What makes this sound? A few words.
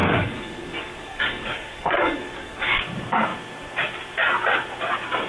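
taps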